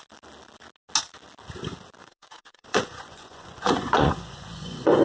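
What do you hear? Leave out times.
Hands handling the memory modules and fittings inside an open desktop PC case.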